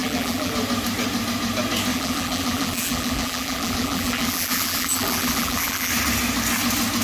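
An engine idling steadily, with some brief hissing about halfway through.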